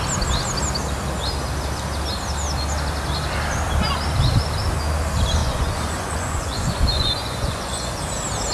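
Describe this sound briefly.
Small songbirds singing in quick chirps and trills over a steady low rumble.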